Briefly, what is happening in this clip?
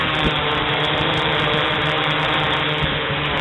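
Small electric quadcopter's motors and propellers whining steadily, heard through the camera mounted on the craft.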